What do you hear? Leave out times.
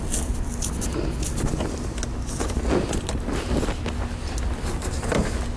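Hands working a wiring harness and its plastic connectors: a few sharp clicks.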